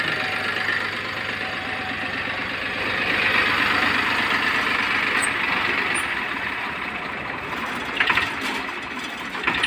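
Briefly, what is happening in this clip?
Farmtrac 35 tractor's diesel engine idling steadily.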